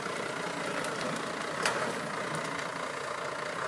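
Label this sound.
car engine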